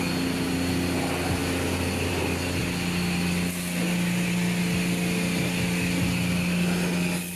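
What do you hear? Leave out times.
High-pressure car wash spray gun spraying water, over the steady low hum of the bay's pressure pump.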